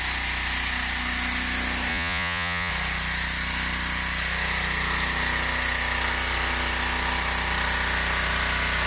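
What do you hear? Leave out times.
Mechpro 7 hp petrol pressure washer running steadily under load, its engine note under the loud hiss of the high-pressure jet blasting the concrete.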